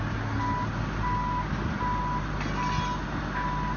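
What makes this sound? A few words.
crane alarm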